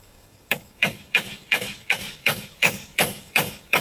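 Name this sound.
hand tool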